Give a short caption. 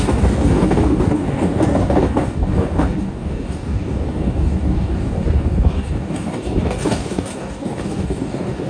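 Passenger train running at speed along the track, heard from on board a coach: a steady rumble of wheels on rails with clickety-clack clicks over the rail joints.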